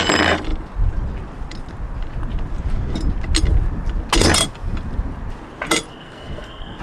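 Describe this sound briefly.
Metal tools and hardware being handled, clicking and clinking.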